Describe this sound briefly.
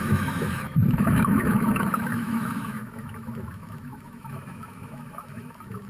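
Scuba regulator exhaust bubbles heard through an underwater camera housing.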